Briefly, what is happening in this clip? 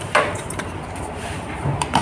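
Scattered light clicks and metallic clinks of a PCIe Wi-Fi adapter card being pulled out of a desktop computer case and handled.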